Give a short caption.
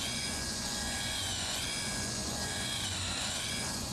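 Endodontic motor's contra-angle handpiece spinning a V-Taper 2H rotary file in a molar's root canal.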